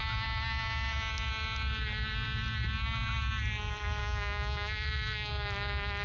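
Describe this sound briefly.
Buzz of a 1/2A glow engine on a free-flight model plane running on at full power overhead.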